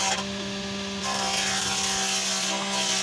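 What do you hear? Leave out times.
Type 442A multifunction woodworking machine running, its planer cutter head planing the side of a heavy timber door-frame beam as it is pushed across. A steady motor hum, with the hissing cutting noise coming and going as the beam passes over the blades.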